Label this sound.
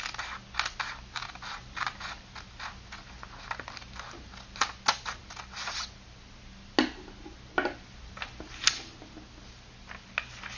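scissors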